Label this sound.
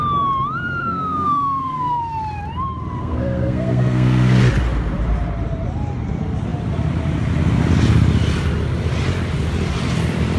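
siren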